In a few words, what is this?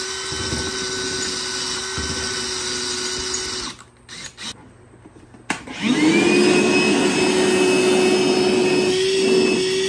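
shop vacuum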